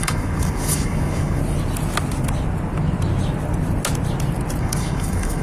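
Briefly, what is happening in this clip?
Light clicks and taps of a screwdriver and plastic cover panel being handled on the underside of a Lenovo ThinkPad T430 laptop, scattered and irregular.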